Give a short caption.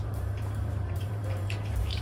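Two people eating with chopsticks from ceramic bowls: quiet chewing and small clicks of tableware.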